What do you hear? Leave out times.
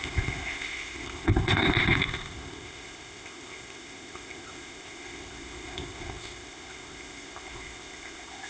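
Kayak paddling.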